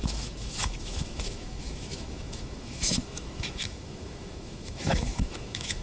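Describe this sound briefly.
Foil wrapper of a Magic.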